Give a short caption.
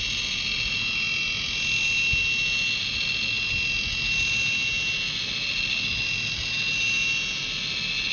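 Maslow CNC Z-axis gearmotor turning a lead screw to move a Bosch POF 1200 AE plunge router along its depth travel.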